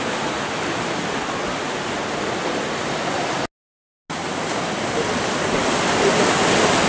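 Sea surf breaking and washing over shore rocks, a steady rushing hiss. It drops out completely for about half a second near the middle, then comes back with a brighter hiss toward the end.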